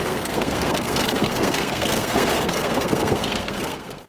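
Vehicle driving on a rough dirt road: a steady rumble of engine and tyres with wind buffeting the microphone, dropping away abruptly right at the end.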